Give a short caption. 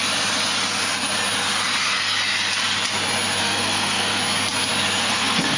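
Vacuum cleaner running steadily as its nozzle is drawn over a cat's coat, sucking up shed fur; a steady whooshing hiss with a faint hum.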